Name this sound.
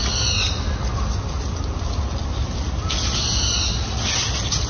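bird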